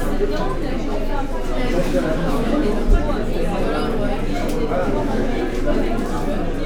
Long file of people waiting in a bar called Izobar, which is a fast food.